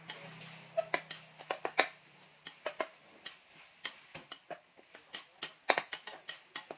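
Metal spatula knocking and scraping against a wok while stir-frying minced pork, in irregular clicks a few times a second.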